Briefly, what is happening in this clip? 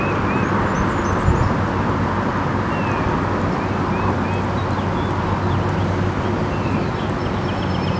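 Marsh ambience: a steady hiss with a faint low hum, and faint distant songbird chirps coming in short runs of three or four notes several times.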